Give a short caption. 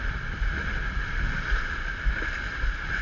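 Steady rush of water streaming past the hull of an Ultra 30 racing sailboat under sail, with wind buffeting the microphone in gusty low rumbles.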